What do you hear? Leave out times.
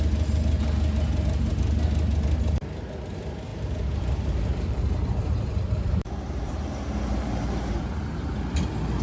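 Mitsubishi Pajero Sport's engine running as the SUV drives off.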